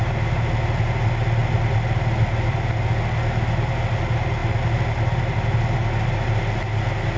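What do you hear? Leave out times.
Cessna 172 piston engine and propeller droning steadily in cruise flight, mixed with a constant rush of air over a camera mounted outside the cabin.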